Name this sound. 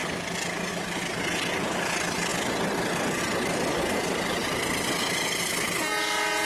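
toy train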